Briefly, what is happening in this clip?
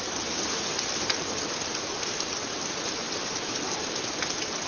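Heavy, steady rain falling during a thunderstorm, with a few scattered taps of single drops.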